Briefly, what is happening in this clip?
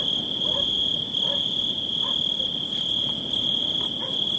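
Crickets trilling: one steady, unbroken high-pitched trill, with a fainter, higher insect call coming in short regular pulses.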